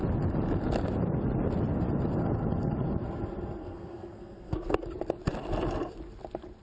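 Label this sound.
wind noise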